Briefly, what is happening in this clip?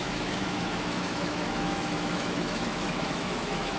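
Water from an aquaponics system's return pipe splashing steadily into a fish tank, with a steady low hum underneath.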